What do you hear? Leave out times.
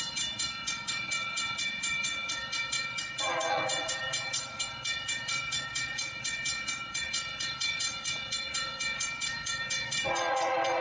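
Railroad crossing bell ringing steadily while an approaching BNSF diesel locomotive sounds its horn for the crossing.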